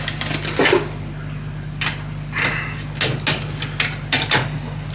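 Light clicks and taps, scattered every half-second or so, as a scale RC truck's roof rack is handled and fitted onto a hard-plastic toy body.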